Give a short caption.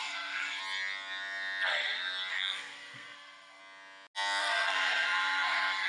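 Electric hair clippers buzzing steadily.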